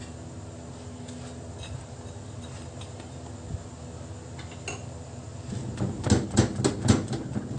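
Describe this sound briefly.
A metal spatula clinking and knocking against a large tawa griddle as parathas are turned and pressed while they crisp.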